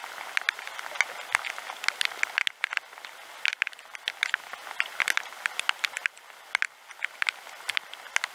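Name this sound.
rain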